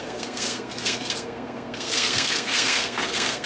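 Scraping and paper rustling as roasted butternut squash halves are slid off a baking sheet with a spatula onto parchment paper, in two irregular spells, the second louder.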